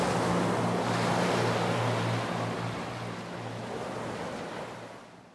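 Sea waves washing and lapping, a steady rush of water with a low steady hum beneath it, fading out over the last few seconds.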